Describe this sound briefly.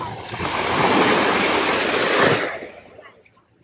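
Small waves washing onto a beach.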